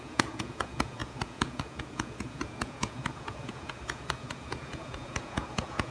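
A hand patting a Ragdoll cat's rump at the base of its tail, a steady run of even pats about three a second.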